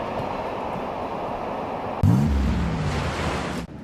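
Surf washing onto the beach, a steady rushing wash. About two seconds in, a louder low rumble with a tone that rises and then falls joins it, and the sound cuts off abruptly near the end.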